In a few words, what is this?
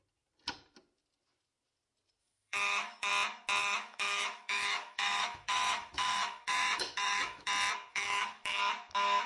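fire alarm horn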